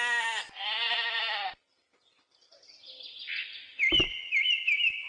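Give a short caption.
Sheep bleating, four wavering bleats in two pairs.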